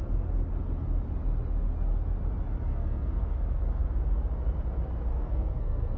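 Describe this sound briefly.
Steady low rumble of a car driving slowly along a town street: engine and road noise.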